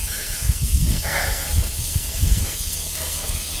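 Outdoor field ambience: uneven low wind rumble on the microphone under a steady faint high hiss, with a brief soft rustle just over a second in.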